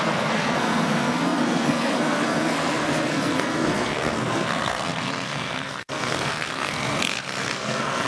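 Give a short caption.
A pack of motocross bikes racing, many engines running hard together in a loud, dense, steady din.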